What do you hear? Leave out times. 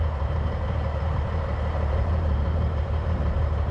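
Semi truck's engine idling steadily, a deep even hum that holds throughout.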